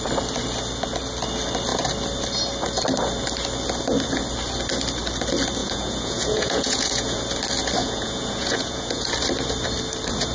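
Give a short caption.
A kitten gnawing and biting at a cardboard box: irregular dry crackling and tearing clicks in bursts, with quiet stretches between them.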